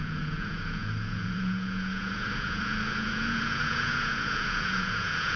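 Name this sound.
truck exhaust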